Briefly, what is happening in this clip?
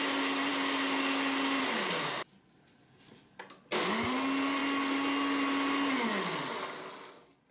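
Electric blender motor pulsed in bursts, blending dates with milk and cream.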